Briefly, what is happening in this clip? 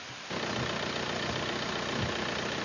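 Steady rain falling.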